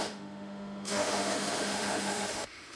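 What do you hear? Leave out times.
Stick (arc) welding.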